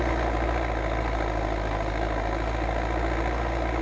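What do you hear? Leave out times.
MTZ-82 tractor's four-cylinder diesel engine running loud and steady at constant revs, heard close to the hood and exhaust stack. The title asks whether the muffler is torn.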